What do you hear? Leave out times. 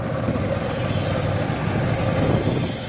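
Backhoe loader's diesel engine running steadily.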